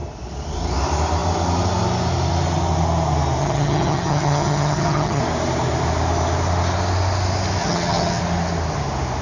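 Chevrolet Corvette C7 Stingray's 6.2-litre V8 accelerating hard from a standstill. Its exhaust comes up loud about half a second in, holds strong for several seconds, and eases a little near the end.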